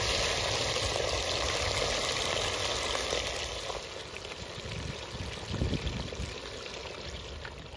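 Raw chicken pieces sizzling as they go into hot desi ghee and whole spices in a clay handi: a loud, steady sizzle that dies down about halfway through.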